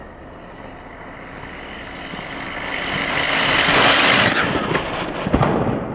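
HPI E-Firestorm 10T RC truck with a 5700kv brushless motor on a Mamba Max ESC making a high-speed pass: a whine of motor and drivetrain with tyre noise, growing louder as it nears, loudest about four seconds in, then fading away. A sharp knock sounds just after it passes.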